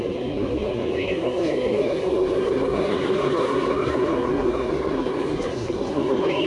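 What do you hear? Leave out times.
Electric motors and gearboxes of radio-controlled model trucks whining as they drive, the pitch rising and falling with speed. Short bird chirps come through now and then.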